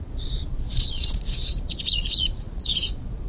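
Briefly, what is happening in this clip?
Small songbird calling in about six short bouts of quick, high chirps, some with sharp downward sweeps, with pauses between the bouts.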